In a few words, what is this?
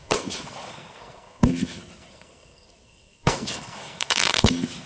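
fireworks cake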